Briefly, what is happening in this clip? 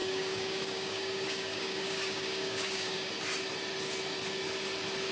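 Vacuum motor of a spray-extraction cleaning machine running steadily, its upholstery hand tool sucking across a mattress. It makes a constant whine that sags briefly in pitch a few times, over a hiss of rushing air.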